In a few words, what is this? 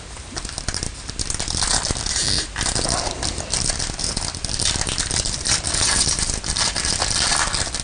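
card pack wrapper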